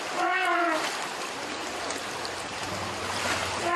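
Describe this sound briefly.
Asian elephants trumpeting in a river.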